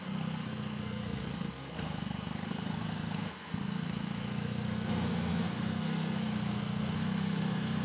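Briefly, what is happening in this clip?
Log truck engine running steadily and growing gradually louder.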